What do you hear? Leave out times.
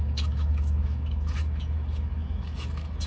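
Motor vehicle engine rumble heard from inside a car.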